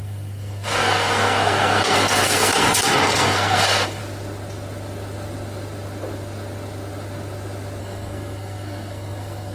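Glass baking dish being handled and put into an oven: a stretch of rustling with several sharp knocks, likely the oven door and the dish on the rack. This ends about three and a half seconds in, leaving a steady low hum.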